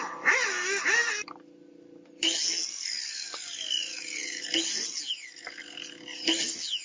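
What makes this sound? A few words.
miter saw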